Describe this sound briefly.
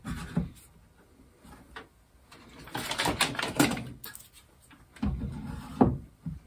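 Bar clamps being hung on a wooden wall-mounted clamp holder: scattered clacks and knocks as the steel bars and plastic jaws hit the wood and each other.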